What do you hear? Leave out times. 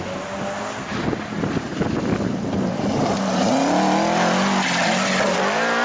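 Rally cars, Subaru Imprezas and a classic BMW saloon, passing at full throttle on gravel one after another. Each engine revs up and drops with gear changes, over the hiss of tyres on loose gravel.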